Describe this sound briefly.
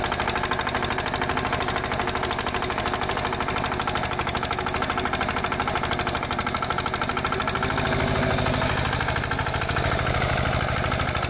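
Small single-cylinder 6.5 hp diesel engine of a walk-behind power tiller running under load while its rotary tines till soil: a fast, steady, knocking chug.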